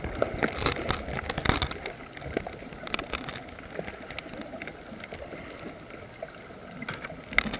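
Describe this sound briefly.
Underwater reef sound picked up by a GoPro inside its waterproof housing.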